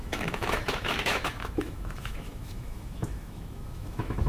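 A drink bottle being handled, with a quick run of crackling and clicking. A dull knock comes near the end as the bottle is set down.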